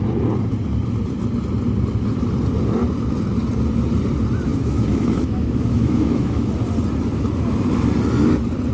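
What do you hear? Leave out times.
Several winged dirt sprint cars' V8 engines circling the track, a steady engine din with repeated rising and falling pitch as cars rev and pass.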